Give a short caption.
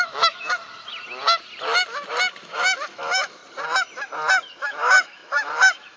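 Canada geese honking.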